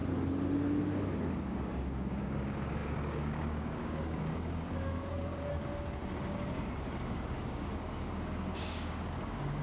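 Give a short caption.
Diesel transit buses running and moving slowly through a bus terminal, their engines a steady low hum with pitch rising as they pull away.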